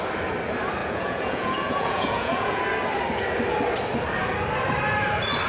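Basketball being dribbled on a hardwood court, with scattered bounces over steady crowd chatter in a large arena.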